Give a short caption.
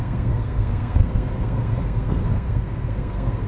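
Steady low rumble of background noise, with a faint steady high tone above it and no distinct events.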